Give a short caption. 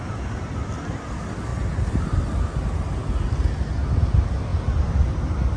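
Road traffic at a city roundabout: car engines and tyres passing, with wind buffeting the microphone as a low rumble.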